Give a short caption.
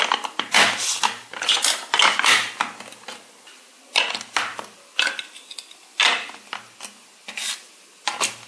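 Large plastic toy building bricks clicking and clattering as hands rummage through a pile of pieces and snap bricks and gear wheels together.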